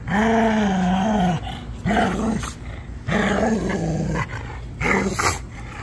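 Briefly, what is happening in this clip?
Dogs growling in play during a tug-of-war over a stick.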